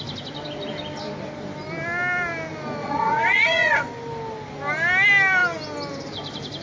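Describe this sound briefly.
Two angry cats in a standoff yowling at each other.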